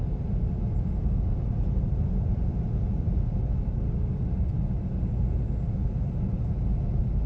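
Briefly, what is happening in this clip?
Semi truck driving at a steady speed: a constant low engine and road rumble.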